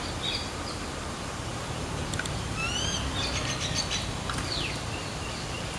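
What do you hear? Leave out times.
Birds chirping intermittently over steady outdoor background noise.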